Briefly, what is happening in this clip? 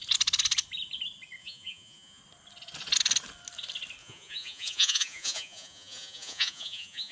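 Small birds chirping and calling, with about four short, very fast rattling bursts of notes.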